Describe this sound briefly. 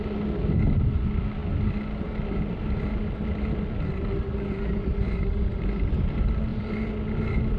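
Steady wind and tyre rumble from a bicycle ride recorded on a GoPro.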